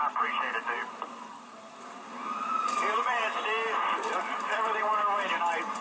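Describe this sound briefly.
Voices from a television race broadcast, heard thin and muffled through the TV's speaker, with radio-style chatter of the kind played from a team's two-way radio after a win.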